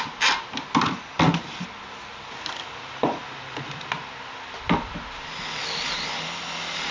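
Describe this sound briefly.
Cordless drill boring a concealed-hinge cup hole into a wooden cabinet door.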